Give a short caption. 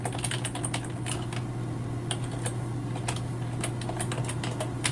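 Keystrokes on a computer keyboard as someone types a sentence: quick irregular runs of clicks broken by short pauses, over a steady low hum.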